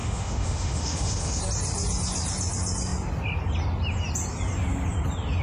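Woodland birdsong: a fast, high-pitched trill for about the first three seconds, then scattered chirps and several downward-sliding whistles. A low steady rumble runs underneath.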